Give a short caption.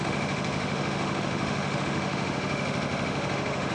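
Small tractor's engine running at a steady speed as the tractor drives along, holding a constant pitch throughout.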